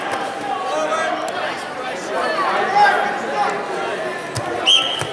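Many overlapping voices of a gym crowd. About four and a half seconds in there is a thud, then a short blast of a referee's whistle.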